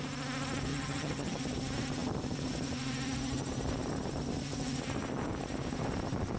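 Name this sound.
drone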